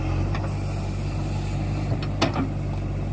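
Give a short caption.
Diesel engines of a JCB 3DX backhoe loader and a Sonalika DI 60 tractor running steadily.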